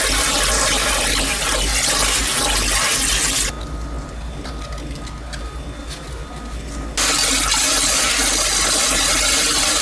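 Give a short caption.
Kitchen tap running into a stainless steel sink, spraying over perilla leaves in a mesh strainer.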